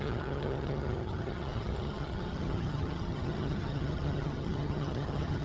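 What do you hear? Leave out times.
Riding noise of a gravel bike on 650×47c WTB Byway tyres: steady tyre rumble and wind rushing over the helmet- or bar-mounted action camera's microphone.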